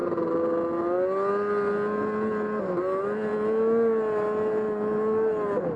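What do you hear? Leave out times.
Vintage snowmobile's two-stroke engine running under load as the sled climbs, heard from on board.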